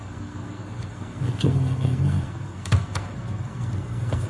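Handling noise from a hand and phone moving against a Bose 301 Series IV speaker cabinet, with a sharp knock about three seconds in and a lighter click near the end. A steady low hum sits underneath.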